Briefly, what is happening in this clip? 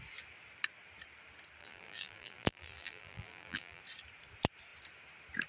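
Heritage Rough Rider single-action .22 revolver being cleared by hand: many sharp metallic clicks and ticks at an irregular pace as the cylinder is turned notch by notch at the open loading gate and the spent .22 LR cases are pushed out.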